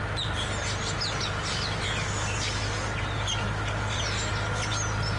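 Small birds chirping, with short high calls scattered throughout, over a steady low hum.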